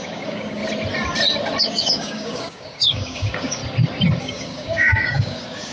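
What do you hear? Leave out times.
Small songbirds chirping.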